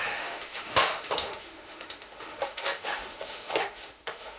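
A packet of small screws being handled: irregular clicking and rattling of screws with crinkling of the packet, loudest just at the start and about half a second in.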